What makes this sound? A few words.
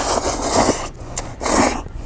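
noodle slurping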